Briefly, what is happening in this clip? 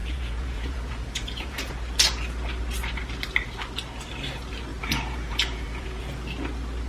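Close-miked eating sounds: scattered wet clicks and smacks of chewing and handling saucy curry seafood boil with gloved hands.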